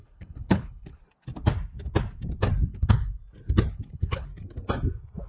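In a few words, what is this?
nail gun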